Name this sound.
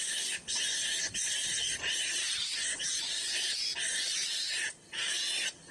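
animal call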